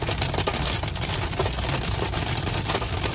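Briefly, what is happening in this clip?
Heavy rain pelting the windscreen and roof of a car at highway speed, heard from inside the cabin over steady road and engine rumble.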